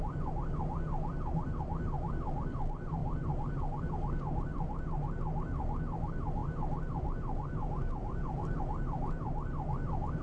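Emergency siren in a fast yelp, its pitch sweeping up and down about three times a second without a break, heard inside a moving truck's cab over the steady drone of the engine and road.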